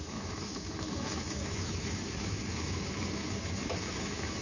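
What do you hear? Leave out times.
Chicken tikka on wooden skewers sizzling over an open gas burner flame: a steady hiss with a few faint crackles.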